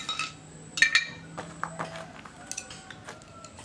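Metal bicycle parts clinking and knocking as they are handled during assembly: a group of sharp clinks at the start, another about a second in, then lighter scattered clicks.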